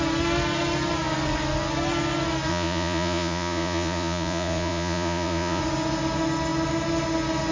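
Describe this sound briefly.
Small folding quadcopter drone hovering close by, its propellers giving a steady high buzzing whine whose pitch wavers slightly as it holds position.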